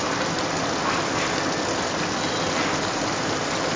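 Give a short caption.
Minced chicken frying with masala in a wok, a steady sizzle, while a spatula stirs it.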